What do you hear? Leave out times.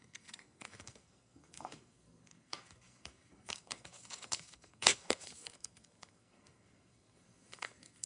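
Foil trading-card pack wrapper crinkling in short, scattered rustles as it is handled.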